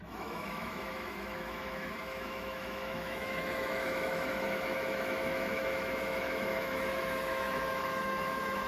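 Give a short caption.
Epple BS 125 GS metal band saw running free with no workpiece, its speed dial at the top setting.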